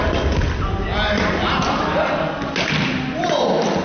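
Badminton play in a large gymnasium: a heavy footfall on the wooden floor at the start, then a few sharp racket strikes on the shuttlecock, with players' voices echoing in the hall throughout.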